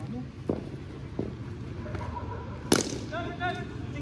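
A single sharp crack about three seconds in, a cricket bat striking a taped tennis ball, with two fainter knocks before it and shouting voices right after.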